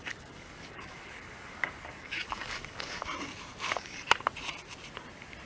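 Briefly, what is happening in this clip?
Small plastic clicks and scrapes from a car's side indicator lamp and its bulb holder being handled and fitted by a gloved hand.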